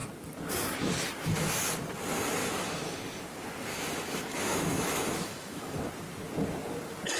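Breathy, rustling noise close to a handheld microphone, with a few short puffs, over a rising and falling hiss of room noise in a large hall.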